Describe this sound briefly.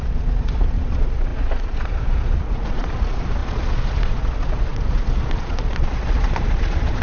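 A vehicle driving on a gravel dirt road: a steady low rumble from the engine and tyres, with scattered crackle and pops of gravel under the tyres.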